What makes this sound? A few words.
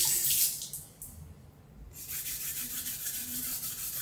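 water tap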